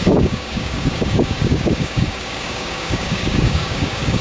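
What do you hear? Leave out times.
Subaru Legacy B4 3.0R's EZ30 3.0-litre flat-six engine idling with the hood open, a steady running sound with uneven low rumbles swelling and fading.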